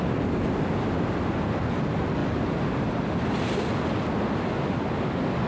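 Ocean surf washing onto a rocky shore: a steady rush of breaking waves, with a brief brighter hiss of wash a little past the middle.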